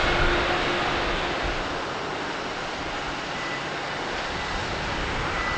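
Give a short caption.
Boeing 787 airliner jet engines at takeoff thrust.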